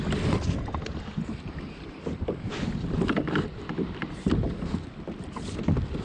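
Water lapping and splashing against a polyethylene pedal kayak's hull, with wind buffeting the microphone and scattered small knocks.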